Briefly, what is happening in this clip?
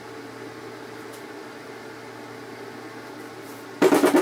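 Steady hum of shop background noise with scattered light taps and knocks from a melamine jig being handled, set down and pressed onto a wooden tabletop.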